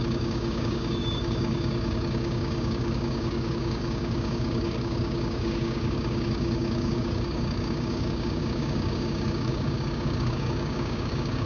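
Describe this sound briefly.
City bus's Mercedes-Benz OM 926 LA six-cylinder turbodiesel idling steadily while the bus stands still, heard from inside the passenger cabin.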